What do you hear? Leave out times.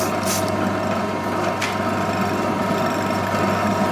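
Horizontal milling machine running an arbor-mounted slitting saw through cast aluminium, cutting a slot at a deeper pass: a steady machining drone with a constant motor hum.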